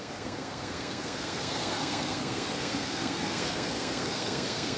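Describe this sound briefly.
A river in full flood rushing past, a steady roar of turbulent brown floodwater overtopping its banks.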